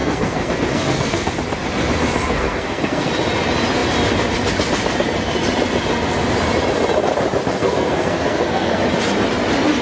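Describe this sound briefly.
Freight train of covered hopper and tank cars rolling past at close range: a steady rumble of steel wheels on rail, with repeated clacks from the wheels.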